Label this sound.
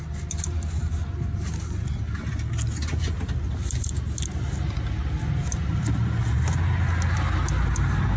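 ratchet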